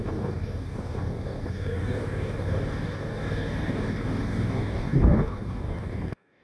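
Honda Africa Twin motorcycle's parallel-twin engine running at a steady cruise, with wind and road noise. There is a brief louder swell about four and a half seconds in, then the sound cuts off abruptly about five and a half seconds in.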